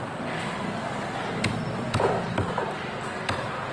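A long curved fish knife chopping mahi-mahi on a thick wooden chopping block: six sharp chops, irregularly spaced, starting a little before halfway in, over steady background noise.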